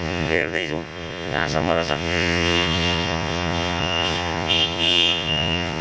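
Street traffic: a motor vehicle passes close by, its engine rising from about two seconds in, with several short high beeps in the last two seconds.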